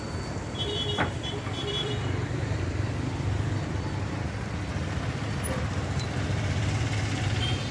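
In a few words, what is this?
griddle spatula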